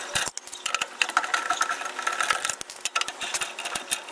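Lug wrench spinning lug nuts off a car's wheel studs: a fast, irregular metallic clicking and rattling.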